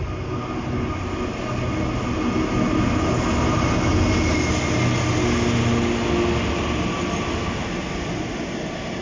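A freight train headed by several GB Railfreight diesel locomotives, Class 66s and Class 69 number 69002, each with a two-stroke EMD V12 engine, passes close by. The engine rumble and wheel noise swell to a peak about halfway through, then slowly fade as the loaded hopper wagons follow.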